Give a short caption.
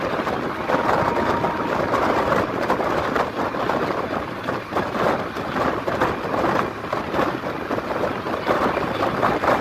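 Passenger train coach running at speed, heard at an open door: a steady rush of wind and the rumble and clatter of wheels on the rails, with wind buffeting the microphone.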